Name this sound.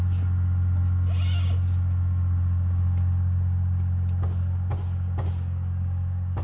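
chainsaw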